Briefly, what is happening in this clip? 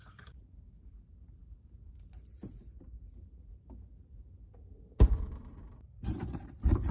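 Metal spoon clinking and tapping against a ceramic coffee mug while stirring, with small handling clicks.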